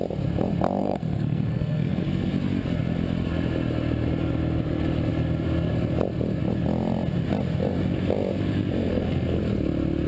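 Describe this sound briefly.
Four-stroke Yamaha dirt bike engine running under constantly changing throttle, its note rising and falling as the rider speeds up and backs off, with clattering from the bike over the rocky dirt trail.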